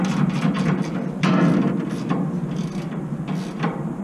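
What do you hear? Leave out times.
Ratchet spanner clicking in short runs while bolts under a bus are tightened during fitting of the fuel tank, with three louder metallic knocks that ring on briefly.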